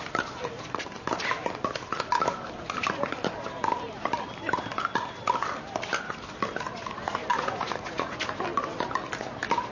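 Pickleball paddles striking a plastic ball over and over in sharp, irregular pops, with hits from neighbouring courts overlapping. Voices chatter underneath.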